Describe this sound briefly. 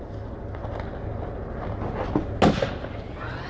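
Axe chopping dead branches into firewood.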